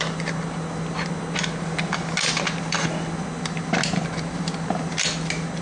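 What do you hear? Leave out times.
Scattered metal clicks and light knocks from a Remington 870 pump shotgun's forend and action bars being slid and fitted into the receiver.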